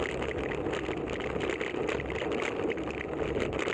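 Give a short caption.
Steady road and wind noise from riding a bicycle on a city street, with a constant patter of small rattles and clicks from the bike-mounted camera shaking over the pavement.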